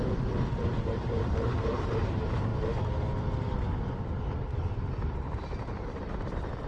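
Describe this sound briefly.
Yamaha PW50's small two-stroke single-cylinder engine running under racing throttle, its pitch wavering, rising and falling as the throttle opens and closes, over a steady low rumble.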